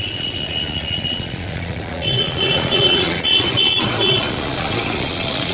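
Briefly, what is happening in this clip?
Outdoor background noise: a steady low rumble with faint indistinct voices, and short high-pitched tones coming and going.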